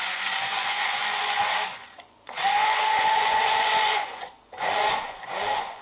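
Hand-held immersion blender puréeing canned tomatoes in a plastic beaker, its motor whining steadily. It runs for about two seconds, stops briefly, runs again for about two seconds, then is pulsed on and off in several short bursts.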